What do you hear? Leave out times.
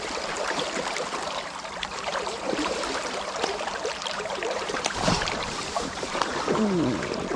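Fast, shallow river current rushing and rippling steadily.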